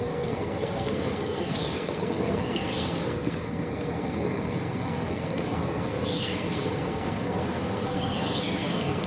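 Songbirds calling in woodland: scattered short, high chirps and whistled notes, some rising or falling, over a steady low background rumble.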